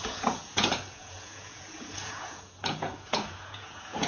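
A spatula stirring and turning a thick vegetable-and-grated-coconut mixture in a non-stick pan, with about five short knocks and scrapes against the pan at irregular moments and the soft rustle of the mixture between them.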